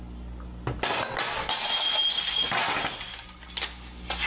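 Glass vase falling and shattering: a couple of sharp knocks, then a dense crash with ringing glass lasting about a second, followed by a few scattered clinks of pieces.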